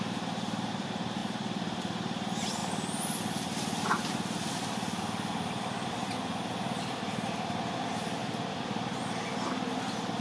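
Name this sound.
ambience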